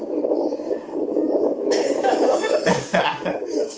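A man laughing hard in breathy, cough-like bursts, growing louder about halfway through.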